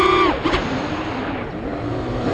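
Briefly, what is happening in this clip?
FPV racing quadcopter's brushless motors and propellers whining, the pitch rising and falling over and over as the throttle is worked through the flight.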